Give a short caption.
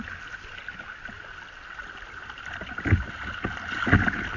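River water splashing and rushing against the bow of a paddled boat, with irregular paddle-stroke splashes and wind buffeting the microphone.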